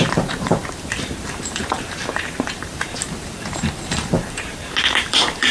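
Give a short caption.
Two kittens crunching dry kibble: sharp, irregular crunches, some louder than others, with short gaps between.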